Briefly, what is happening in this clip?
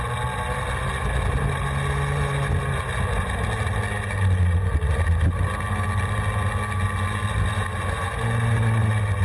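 Racing go-kart engine heard from on board at full throttle, its pitch climbing steadily along each straight and dropping off for each corner, several times over.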